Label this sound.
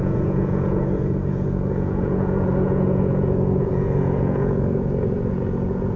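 engine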